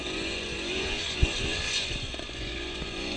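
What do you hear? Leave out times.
Trials motorcycle engine being blipped, its revs rising and falling again and again as the bike works through the section.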